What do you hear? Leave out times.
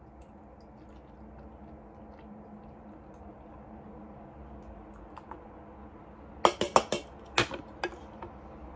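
Sharp clicks, knocks and clinks of a beer can and a glass being handled on a glass tabletop, one clink ringing briefly.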